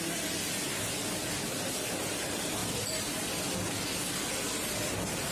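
Steady, even background hiss, with one faint small click about two and a half seconds in.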